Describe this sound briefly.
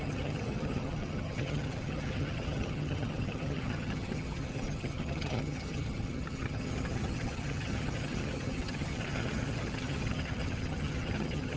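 Steady wind rush over a GoPro Hero 7 Black's microphone, with the rumble of a Scott Scale RC mountain bike rolling over the trail.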